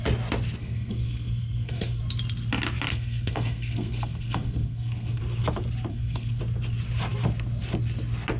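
Scattered light clicks, knocks and rubs of a metal hitch step bar being shifted and fitted in the receiver, over a steady low hum.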